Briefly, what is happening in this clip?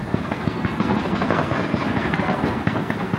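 Fireworks display.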